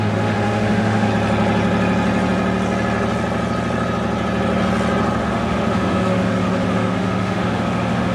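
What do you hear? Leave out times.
Cummins 220 diesel engine of a four-axle truck carrier under a Lima Model 65-T cable shovel, running steadily as the rig creeps along at low speed.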